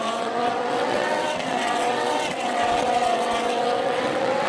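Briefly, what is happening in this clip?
Ferrari 458 Challenge race cars with 4.5-litre V8 engines accelerating one after another, loud and continuous. Their overlapping engine notes rise in pitch and step down at gear changes.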